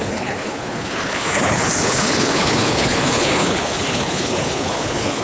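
Ocean surf: a steady wash of waves, with a wave breaking about a second in and its foam hissing on afterwards.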